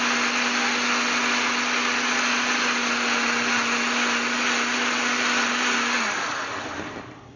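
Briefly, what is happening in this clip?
Ninja personal blender running at a steady speed, puréeing green hot peppers, garlic and onion into a hot sauce: an even whir over a steady hum.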